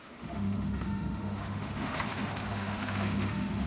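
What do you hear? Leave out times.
Water running into the wash tub of a Costway mini twin-tub washing machine.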